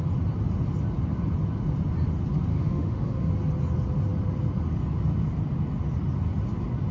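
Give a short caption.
Steady cabin noise inside a Boeing 737 MAX 8 in its climb after takeoff: a deep, even rumble of the CFM LEAP-1B engines and rushing airflow, with a faint steady hum above it.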